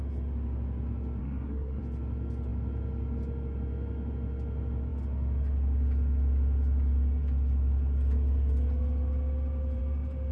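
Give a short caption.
Fendt tractor's engine heard from inside the cab, pulling away under load: a heavy low drone with a whine that rises as it gathers speed, and scattered light ticks throughout.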